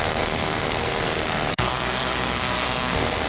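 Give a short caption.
Static hiss from a scrambled satellite TV signal.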